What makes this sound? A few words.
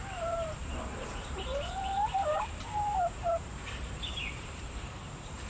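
chicken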